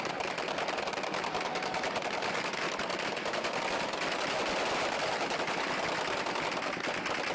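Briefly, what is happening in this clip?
Celebratory gunfire from many guns at once: rapid, overlapping shots with no pause, loud throughout.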